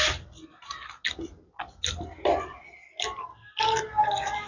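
Close-miked eating sounds: chewing with wet lip smacks and clicks at irregular intervals, from a mouthful of rice and side dishes eaten by hand.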